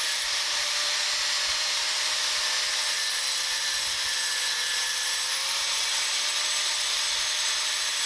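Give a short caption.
Angle grinder cutting through steel square tubing with a thin cut-off wheel: a loud, steady grinding whine whose pitch sags and recovers several times as the wheel bites.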